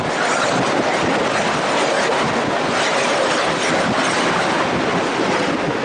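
Steady rushing noise of wind and water going past the side of a moving ship, swelling and easing unevenly.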